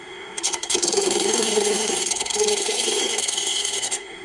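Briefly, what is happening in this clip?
A parting tool cutting into a small piece of wood spinning on a wood lathe: a steady scraping hiss.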